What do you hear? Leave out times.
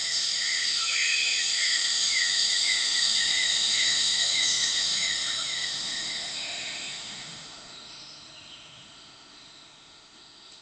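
Outdoor nature ambience.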